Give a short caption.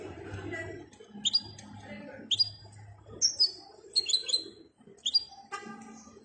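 European goldfinch singing.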